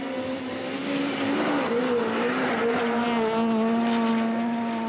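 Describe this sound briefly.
Rally car engines at full effort on a stage: a VW Polo R5's turbocharged four-cylinder revving hard as it passes.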